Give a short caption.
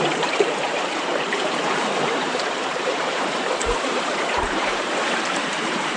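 Steady rushing of flowing rapids water, an even hiss-like wash of sound with no pitch.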